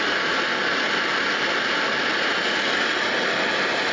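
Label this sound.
gas torch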